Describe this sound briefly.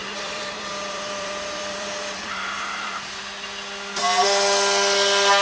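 Electric spindles of an MSK2612 wooden-door lock-hole and hinge-slot drilling machine cutting into the door edge.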